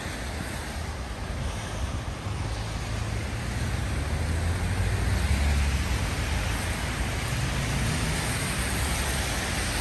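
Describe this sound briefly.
Steady rain on a city street mixed with wet road traffic.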